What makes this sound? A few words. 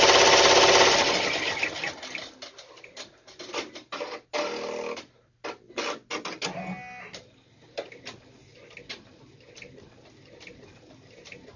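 embroidery machine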